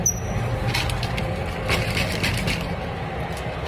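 Rustling and knocking of a handheld phone being moved about, with scattered clicks and a brief high squeak about a quarter second in.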